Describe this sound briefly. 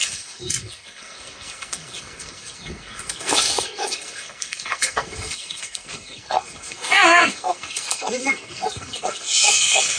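Domestic chickens clucking.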